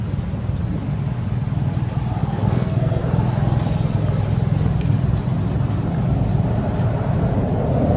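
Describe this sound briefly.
Steady low outdoor rumble, like wind on the microphone, with no calls from the monkeys.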